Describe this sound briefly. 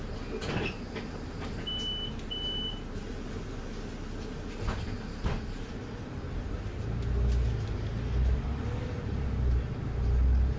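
Solaris Urbino 12 IV city bus heard from inside the cabin: a steady low engine and road rumble.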